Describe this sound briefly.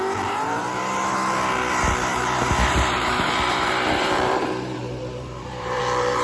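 Supercharged Holden Commodore engine revving hard during a burnout, over the noise of spinning tyres.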